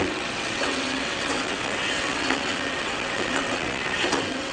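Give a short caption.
Heavy crawler machines working: steel tracks clanking and squealing over the steady noise of diesel engines, with scattered knocks.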